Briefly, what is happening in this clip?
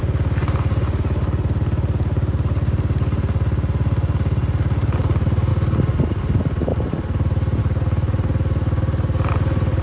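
Two-wheel hand tractor (Cambodian 'iron cow') with a single-cylinder diesel engine, running steadily under way.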